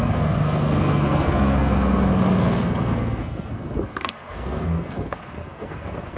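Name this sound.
truck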